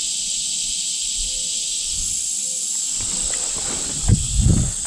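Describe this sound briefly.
Steady high-pitched drone of insects in summer woods.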